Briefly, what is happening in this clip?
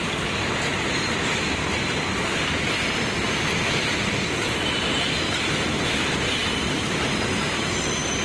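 A train running on the rails with a loud, steady rumble.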